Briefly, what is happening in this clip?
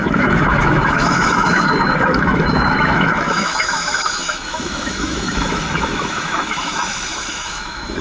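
Scuba regulator breathing underwater.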